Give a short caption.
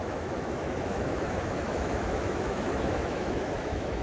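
Ocean surf breaking and washing up a sandy beach: a steady rushing that swells a little as waves break.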